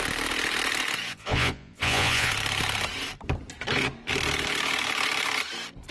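Makita cordless impact driver loosening 8 mm bolts, in three runs of a second or more each with short breaks between.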